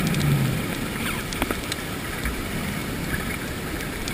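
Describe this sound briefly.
Underwater recording of a scuba diver breathing on an open-circuit regulator.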